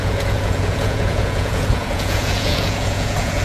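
Dump truck's engine running steadily with a low rumble while the truck stands with its tipper bed raised; a faint higher hiss joins briefly about two seconds in.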